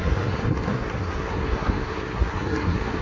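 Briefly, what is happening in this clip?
Steady wind rush over the microphone mixed with the tyre rolling on asphalt as a Onewheel Pint electric board cruises along a paved path: a constant low rumble with a hiss over it.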